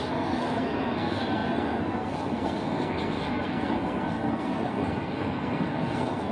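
Double-stack intermodal freight train rolling past close by: a steady, unbroken rumble of the cars on the rails.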